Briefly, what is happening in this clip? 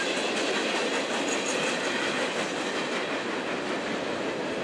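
Freight cars of a passing train rolling over the crossing.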